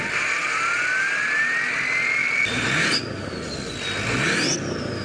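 Turbo diesel engine under throttle, its turbocharger whistle climbing steadily in pitch for nearly three seconds. After a sudden change the whistle rises and falls twice as the engine revs up and back. The pronounced whistle is the sound a 10-blade turbo on a 6.0L Powerstroke is known for.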